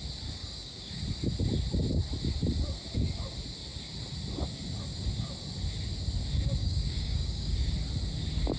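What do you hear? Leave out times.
Evening insect chorus, with crickets trilling steadily at several high pitches, over a low rumble.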